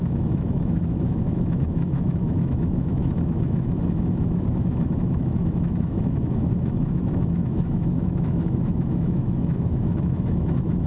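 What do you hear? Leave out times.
Steady low cabin rumble inside a Boeing 777-300ER airliner in descent, the mix of airflow over the fuselage and engine noise heard at a window seat, even throughout with no changes.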